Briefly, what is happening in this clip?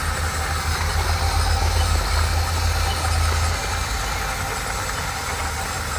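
Steady engine-like running sound with a deep rumble.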